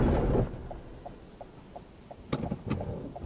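A sudden loud thump with a rattle, under a second long, inside a car that is stopping short behind another car cutting across its path at walking speed. Faint, regular ticking follows, then two sharper clicks about two and a half seconds in.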